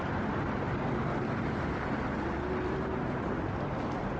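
Steady city street noise with passing traffic.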